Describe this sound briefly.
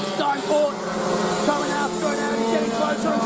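A field of TAG racing karts' 125cc two-stroke engines running around the circuit, many engines overlapping and rising and falling in pitch as the drivers accelerate out of corners and back off for the next.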